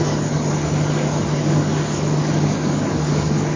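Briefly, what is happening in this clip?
Steady low hum with an even hiss: constant background machine or room noise, with no distinct sound from the batter being poured.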